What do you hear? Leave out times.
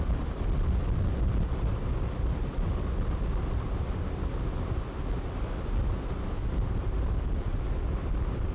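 Fishing boat under way at speed: a steady engine and water rush with heavy wind rumble on the microphone.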